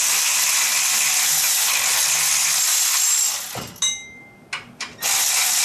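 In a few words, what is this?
power ratchet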